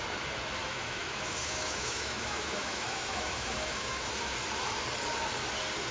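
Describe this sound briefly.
A steady hiss over a constant low background noise.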